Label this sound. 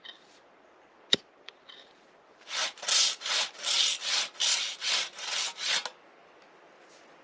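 hand saw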